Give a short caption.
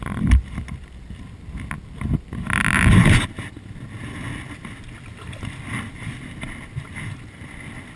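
Water sloshing and paddle strokes around a stand-up paddleboard.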